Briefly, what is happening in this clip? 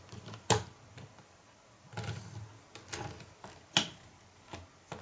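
Plastic K'nex rods and connectors clicking and snapping together as they are fitted by hand, in scattered irregular clicks.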